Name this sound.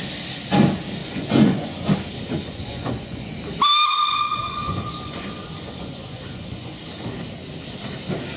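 steam locomotive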